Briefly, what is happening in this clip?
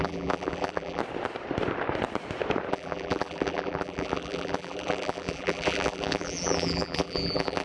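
Fireworks going off all around in a dense, continuous crackle of bangs and pops, with several high falling whistles at intervals.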